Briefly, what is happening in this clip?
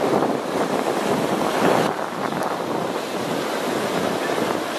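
Surf breaking and washing up a sandy beach, with wind buffeting the microphone.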